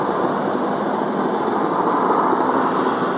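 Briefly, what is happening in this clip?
Boat engine running with a steady drone.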